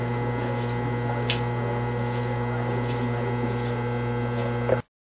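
Steady electrical mains hum with a couple of faint clicks, cutting off abruptly to silence about five seconds in.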